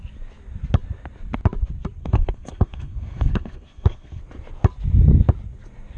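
Basketball dribbled on an asphalt court: a run of sharp bounces at an uneven pace, mixed with sneaker footsteps, and a louder low rush about five seconds in.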